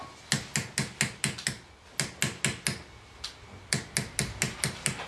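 Small hammer tapping a chisel into metal in quick runs of light, sharp strikes, about five or six a second, with short pauses between runs: the chasing of grooves in a metal base for zogan metal inlay.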